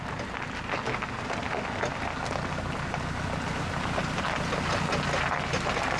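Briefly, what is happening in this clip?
Land Rover Defender 110 rolling over a gravel track, stones crunching under the front tyre.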